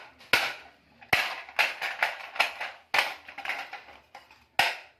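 Hammer blows on a small metal scrap part, about two a second and unevenly spaced, each a sharp clank with a short metallic ring, as the part is knocked apart.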